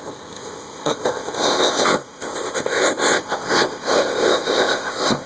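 Kershaw Cryo pocketknife blade cutting and scraping through a cardboard mailing box in irregular rough strokes, with a couple of sharp clicks.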